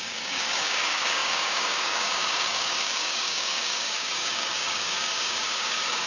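Chicken stock poured from a carton into a hot stainless steel pan of browned chicken and garlic, hissing and sizzling steadily as the liquid hits the hot metal and oil. It cuts off suddenly near the end.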